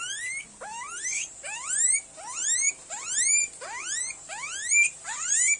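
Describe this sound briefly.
Guinea pig squealing while held for an injection under the skin.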